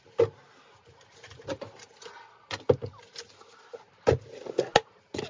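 Plastic containers handled on a workbench: a string of sharp knocks and clicks as a plastic jug is moved and the snap-on lid of a plastic tub is prised off, with a short falling squeak near the end.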